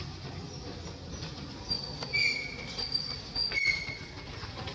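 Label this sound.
animal call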